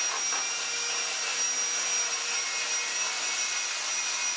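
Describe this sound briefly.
Handheld electric rotary tool running at high speed with a steady high whine, its burr bit grinding into wood; the pitch wavers and dips slightly now and then as the bit loads up in the cut.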